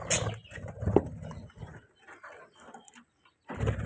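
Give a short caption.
Budgerigars giving scattered short, sharp chirps, mixed with rustling and knocking from handling around the cage.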